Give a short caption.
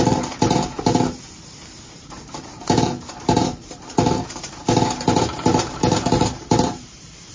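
Belt-driven Märklin Metallbaukasten toy hammer worked by a vintage Märklin 4135 toy steam engine, striking over and over with short ringing metallic clanks.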